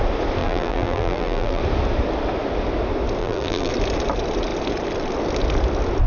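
Water splashing over a clay dish of fresh vegetables and pouring off its tilted rim, a steady splashing, with wind rumbling on the microphone underneath.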